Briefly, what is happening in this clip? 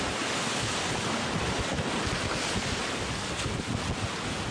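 Strong wind buffeting the microphone over the steady rush of rough, breaking sea around a sailing trimaran under way.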